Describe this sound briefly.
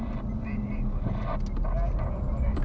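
Car driving along a road, heard from inside the cabin: a steady low rumble of engine and tyres.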